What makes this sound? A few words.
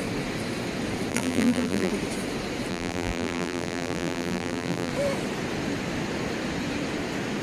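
outdoor ambience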